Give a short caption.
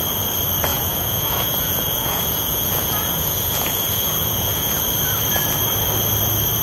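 Tropical insect chorus: a steady, high-pitched drone at several pitches at once, with a low rumble underneath and a few faint short chirps.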